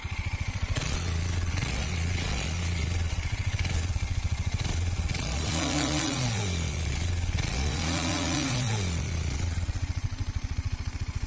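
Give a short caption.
Bajaj Dominar 400's single-cylinder engine, just started, running through an aftermarket Akrapovic slip-on muffler fitted to the stock pipe.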